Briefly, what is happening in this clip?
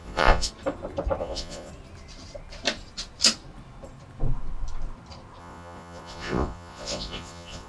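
Hands working on a Nikon F100 camera body with a small screwdriver.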